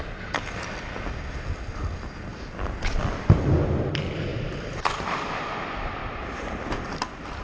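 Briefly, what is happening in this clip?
Ice hockey skates carving and scraping on the ice in strides and sudden swells, broken by many sharp clacks of a stick on pucks and of pucks striking hard surfaces.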